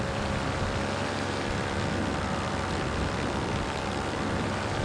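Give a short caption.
Vittorazi Moster 185 two-stroke paramotor engine and propeller running steadily in flight.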